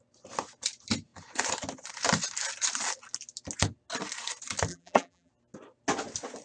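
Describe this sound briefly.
Hands opening a cardboard hockey card box and handling the foil card packs inside: irregular crinkling and rustling of cardboard and pack wrappers in short bursts.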